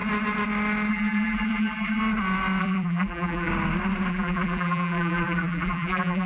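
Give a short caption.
Racing kart's engine heard onboard at high revs, its pitch climbing gradually on the straights and dropping back several times for corners over about half a minute of lapping.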